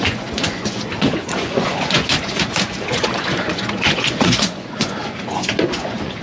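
Scattered sharp clicks and taps from fishing tackle being handled, hook, leader and reel, over a steady wash of water and wind around the boat.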